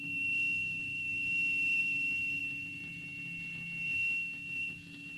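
Electric guitar feedback from a punk cassette recording: a steady high-pitched squeal held over lower ringing notes, stopping about five seconds in.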